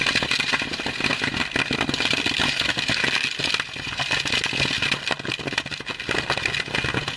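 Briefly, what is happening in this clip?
A pile of ammunition, including 20 mm and 5.56 NATO cartridges, cooking off in a disposal burn. It makes a loud, continuous rush of burning packed with dense crackling and popping.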